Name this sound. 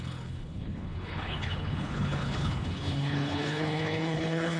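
rally car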